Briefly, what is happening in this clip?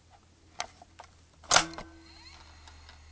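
A cassette tape and its plastic case being handled.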